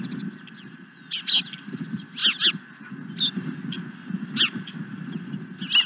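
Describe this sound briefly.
Ospreys calling: repeated runs of short, rapid, high whistled chirps.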